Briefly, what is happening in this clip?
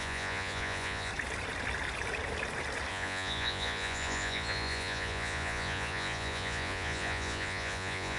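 A stream running and trickling steadily, with a few brief high bird chirps scattered through it.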